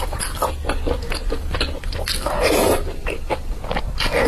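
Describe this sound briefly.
Close-miked eating of a saucy noodle dish: steady wet chewing and smacking.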